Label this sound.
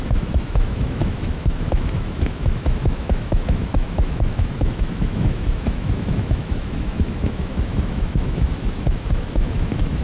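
head tapping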